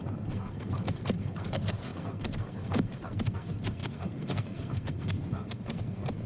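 Horse walking, its hooves clip-clopping in a quick, irregular run of knocks on hard ground.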